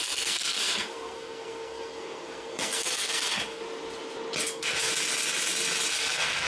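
Electric arc welding on steel square tubing: three separate runs of arc noise, short tack welds of about a second each and a longer one of about two seconds near the end.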